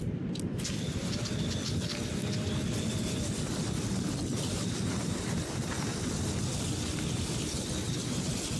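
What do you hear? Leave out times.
Garden hose spray nozzle spraying water onto peppers on a wire-mesh screen.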